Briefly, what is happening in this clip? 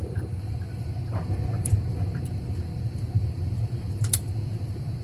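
Airliner cabin noise on approach to landing: a steady low rumble of engines and airflow heard inside the cabin by the window.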